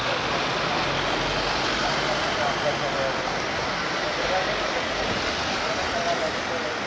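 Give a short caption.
Horses' hooves clip-clopping on the road as horse-drawn carriages and a mounted police horse pass, over crowd chatter.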